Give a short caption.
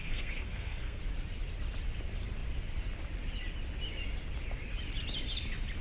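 Wild birds chirping and calling, faint and scattered.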